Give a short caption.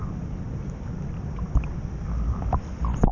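Whirlpool jets churning and bubbling the pool water right at a GoPro's microphone.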